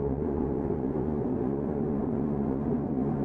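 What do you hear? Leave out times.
JR Hokkaido 731 series electric train (motor car MoHa 731-114) running at speed, heard from inside the car: steady wheel-and-rail rumble with the hum of its Hitachi IGBT VVVF inverter and traction motors.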